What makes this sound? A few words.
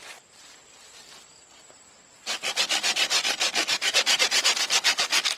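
hand saw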